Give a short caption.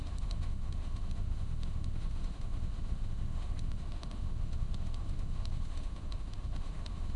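Cab noise of a large vehicle driving on a wet highway in rain: a loud, steady low rumble of engine and road with a steady whine above it and many faint small ticks.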